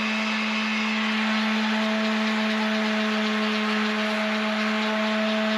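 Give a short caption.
Electric orbital sander running steadily against a car fender's painted sheet metal, with a steady hum.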